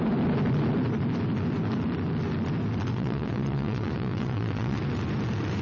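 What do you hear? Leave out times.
Ariane 5 ECA rocket lifting off, its two solid rocket boosters and Vulcain 2 main engine firing at full thrust: a loud, steady, low rumbling roar.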